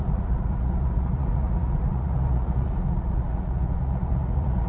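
Steady low rumble of engine and road noise from inside a vehicle driving along a road, with a faint steady hum above it.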